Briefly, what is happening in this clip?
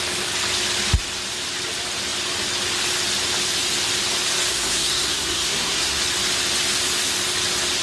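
Oil sizzling steadily in a commercial deep fryer as battered pork ribs fry, over a steady low hum.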